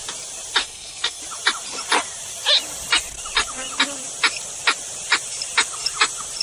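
Purple gallinule calling: a steady run of short, sharp notes, about two a second, over a constant high hiss.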